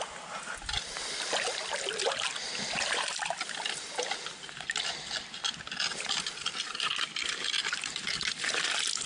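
Shallow creek water splashing and trickling in small, irregular splashes as the streambed is stirred up with a dip net.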